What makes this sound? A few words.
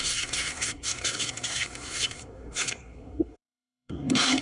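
chalk line reel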